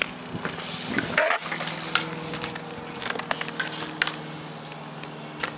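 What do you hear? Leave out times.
Skateboard wheels rolling on concrete.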